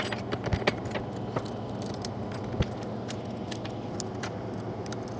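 Steel saw chain clinking and rattling as the loose chain is handled and fitted around a chainsaw bar: a scattered run of small, sharp metal clicks over a steady low hum.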